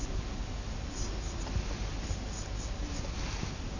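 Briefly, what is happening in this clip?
Marker pen writing on a whiteboard: a run of short, irregular high-pitched strokes as the letters are drawn.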